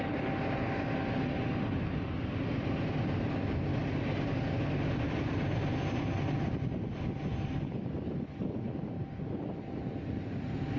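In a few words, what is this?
freight train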